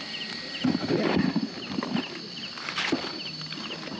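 Night insects calling: a short, regular chirp about twice a second over a steady high drone. A few clicks and knocks from handling at the charcoal grill come through, most of them about a second in.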